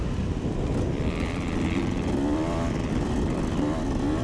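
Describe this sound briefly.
Dirt bike engine running continuously, its pitch rising and falling as the throttle is opened and closed while riding.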